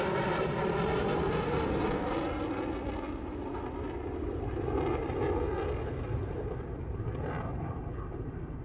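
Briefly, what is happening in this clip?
Panavia Tornado jet fighter's twin RB199 turbofans in a loud display pass.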